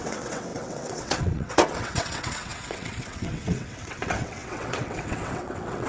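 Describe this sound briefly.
Skateboard wheels rolling over stone paving with a steady rumble, broken by several sharp clacks of the board hitting the ground during tricks.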